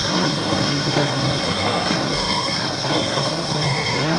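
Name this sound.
motorcycle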